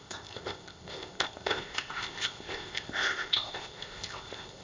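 Close-miked chewing of a liqueur-filled chocolate candy: a run of small crunches and mouth clicks, with a short breathy rush about three seconds in.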